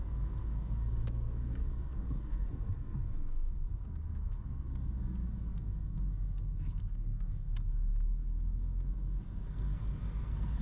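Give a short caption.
Volkswagen Golf V 1.6 FSI's naturally aspirated four-cylinder petrol engine running under way, with tyre and road rumble, heard from inside the cabin.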